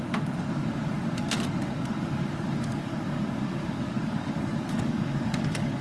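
Metal tongs clicking sharply against a wire roasting rack a few times as pieces of meat are turned over, over a steady low background hum.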